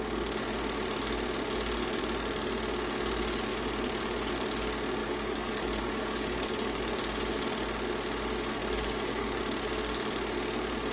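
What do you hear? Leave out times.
Steady whir and clatter of a Super 8 film projector's mechanism running, with a fluttering low rumble under it.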